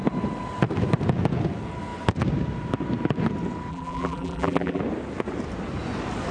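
Aerial fireworks salute going off: a rapid, irregular series of sharp bangs and cracks from bursting shells. The bangs stop about five and a half seconds in, leaving a steady rushing background.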